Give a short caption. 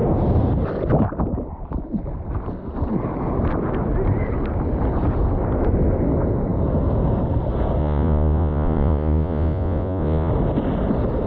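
Rushing surf and wind on a handheld action camera's microphone as a surfer paddles into and rides a wave.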